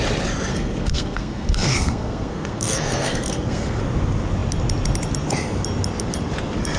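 Spinning reel being handled right at the microphone: two sharp knocks between a half and one and a half seconds in, then a quick run of light clicks about four and a half seconds in, over a steady low rumble.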